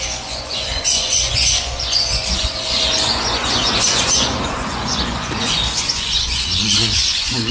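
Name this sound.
birds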